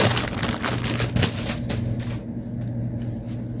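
Thin clear plastic bag crinkling and rustling as a bundle of embroidery floss is pulled out of it. The crackle is busiest in the first couple of seconds, then thins to a few soft rustles.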